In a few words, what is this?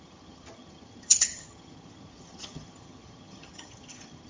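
clicker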